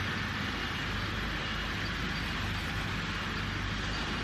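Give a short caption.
Tracked skid steer loader's engine running steadily, with its lift arms being worked.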